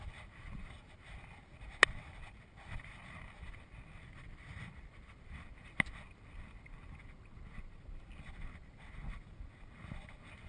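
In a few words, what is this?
wind noise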